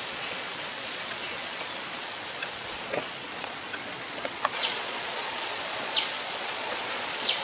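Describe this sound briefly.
Steady, high-pitched drone of a chorus of insects.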